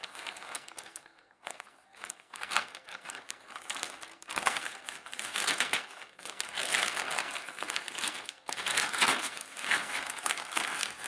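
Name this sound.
plastic bag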